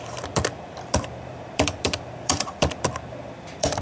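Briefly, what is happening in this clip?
Typing on a slim low-profile keyboard: quick, light key clicks in irregular runs.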